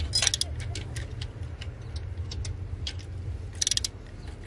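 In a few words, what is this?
scraping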